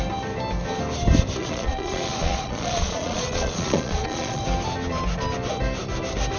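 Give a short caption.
Cloth towel rubbing back and forth over a plastic engine cover, wiping off sprayed-on resin cleaner.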